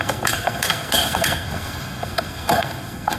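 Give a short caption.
Plastic clicks and snaps from a Wuling Almaz side mirror housing being pried apart with a plastic trim tool. The irregular sharp clicks come as its clips give.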